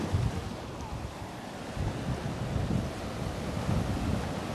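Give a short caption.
Small waves breaking and washing up a sandy beach, with wind buffeting the microphone in uneven low rumbles.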